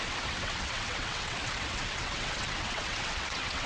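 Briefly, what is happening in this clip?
Steady rain falling on leaves: an even hiss of many drops, with scattered single drops landing closer and louder.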